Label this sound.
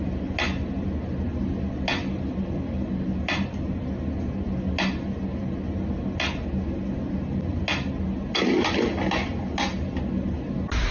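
metronome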